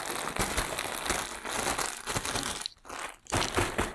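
Clear plastic plant sleeve crinkling as a wrapped potted plant is handled: a dense run of crackles with a short lull about three seconds in.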